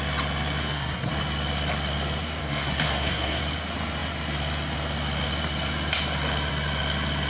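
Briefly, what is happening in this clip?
A Caterpillar excavator's diesel engine runs steadily while it digs. Its low hum dips briefly a few times, and a few faint clicks come through.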